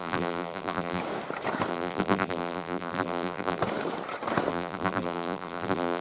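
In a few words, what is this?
skis on snow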